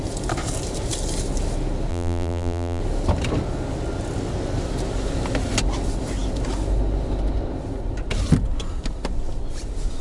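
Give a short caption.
Car engine running, heard from inside the cabin as a steady low rumble, with a few light clicks and knocks.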